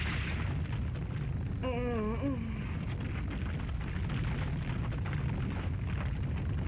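A deep, continuous rumble, as of rock crumbling and the ground shaking, with a short wavering groan from a wounded woman about one and a half seconds in.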